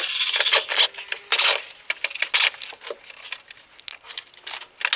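Sharp clicks and rattles of parts being handled: about five loud knocks in the first three seconds, then fainter scattered ticks.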